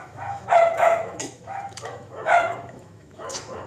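A dog barking in a series of short barks, each about every half second to a second apart.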